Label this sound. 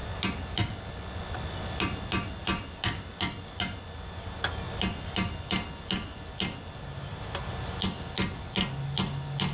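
hammer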